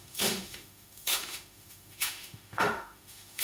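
Chef's knife chopping fresh parsley on a plastic cutting board: five separate chops, roughly one a second.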